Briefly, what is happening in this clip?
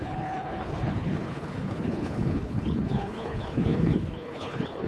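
Outdoor street ambience.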